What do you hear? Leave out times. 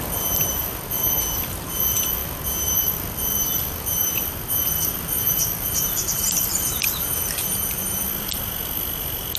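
Eating sounds: chewing and scattered small clicks of chopsticks and a plastic spoon against a foam food box, over a steady pulsing chirp of insects.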